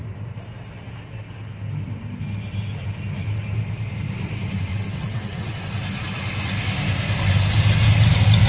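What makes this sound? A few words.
car engine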